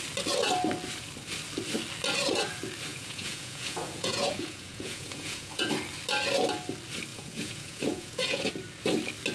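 Metal spatula scraping and knocking against a steel wok as bread pieces are stir-fried, over a light sizzle. The strokes come irregularly, a few of the knocks ringing briefly.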